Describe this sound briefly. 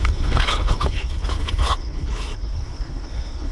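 Crickets chirping steadily over a constant low rumble.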